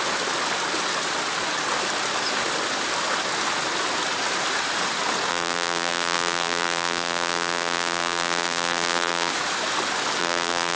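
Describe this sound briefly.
Steady, even rushing noise with no change in level and no clear coot calls.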